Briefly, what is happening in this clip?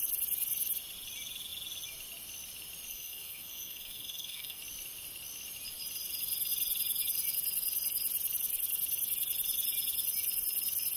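Night chorus of crickets and other insects.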